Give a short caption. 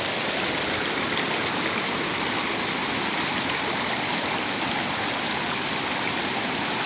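Shallow floodwater flowing and lapping over a paved road: a steady, even wash of moving water.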